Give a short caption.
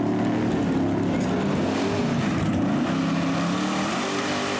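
Lifted mud trucks' engines revving hard while their oversized tires churn through deep mud. The pitch sags and climbs again several times with the throttle, over the hiss of mud being flung from the tires.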